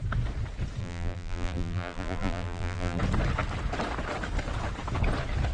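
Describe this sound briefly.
Wind rumbling on the microphone as a mountain bike is ridden over rough trail, with many quick clicks and rattles from the bike and tyres.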